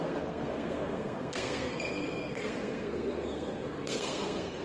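Rally of frontón pelota dura: the hard ball cracks sharply when struck by hand and off the front wall and floor, several times a second or more apart, each crack echoing through the hall. A steady murmur of crowd voices runs underneath.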